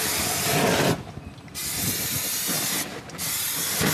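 Aerosol cooking spray hissing onto hot gas-grill grates in three long bursts, with short breaks about a second in and about three seconds in. The oil mist catches fire on the grates as it is sprayed.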